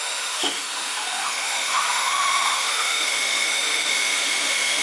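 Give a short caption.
Hitachi 18-volt cordless drill running steadily with a quarter-inch drill saw bit cutting sideways through plexiglass.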